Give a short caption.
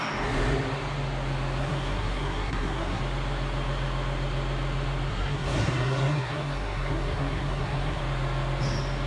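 Tractor engine running at a steady idle, just started, driving the hydraulics that raise the round baler's tailgate. A few faint clicks and knocks sound over the engine.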